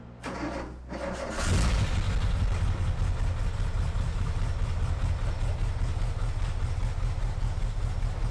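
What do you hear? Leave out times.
A door slams shut.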